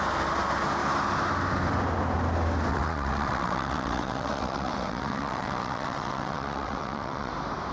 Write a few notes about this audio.
Long fret train passing slowly near the station, cars on the road. Tech Note : Sony PCM-M10 internal microphones.